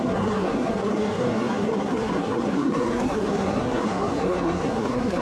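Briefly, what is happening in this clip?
Passenger train running steadily along the track, heard from an open carriage window: a continuous loud rumble of wheels and running gear.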